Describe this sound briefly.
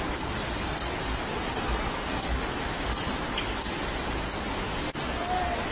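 Tropical forest ambience: insects keep up a steady, high, unbroken drone.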